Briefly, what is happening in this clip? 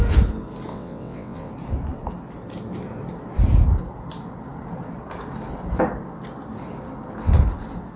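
Handling noise from splicing twisted three-strand rope: strands rubbing and faintly squeaking as they are pulled and tucked through the lay, with scattered small clicks and three soft low thumps of hands on the cloth-covered table.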